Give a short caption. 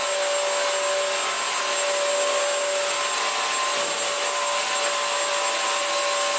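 Bissell CrossWave wet-dry vacuum-mop running in hard-floor mode while pushed back and forth over a hardwood floor. The motor gives a loud, steady whine with a hiss, holding level throughout.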